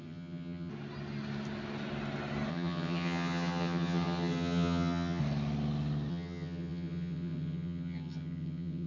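A motor vehicle passing on the road: a steady engine hum with tyre noise that grows louder, peaks about halfway through and then fades.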